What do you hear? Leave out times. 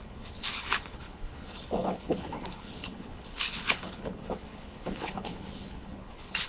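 Paper pages of a drawing book being turned by hand.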